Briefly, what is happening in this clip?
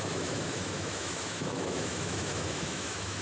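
Black Cat 'Cat Fight' firework fountain burning, a steady spray hiss full of rapid crackling pops.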